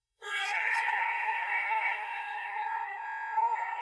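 A man's voice holding one long, loud high note for about three and a half seconds: it wavers and slides up at the start, then stays level and cuts off.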